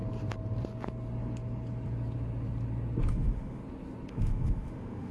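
A car on the move: a steady low engine and road rumble with a few sharp clicks about half a second in and two low thumps later on.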